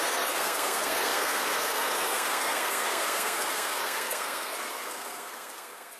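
Steady rushing noise, the masking track of a subliminal audio, with no tone or rhythm in it; it fades out toward the end.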